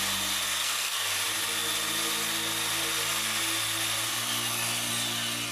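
Handheld electric drill running steadily, spinning a maintenance-kit cleaning brush inside the barrel of a heavy-duty soldering iron to scour out the tip-shank bore. A steady high whine over a rushing scrub.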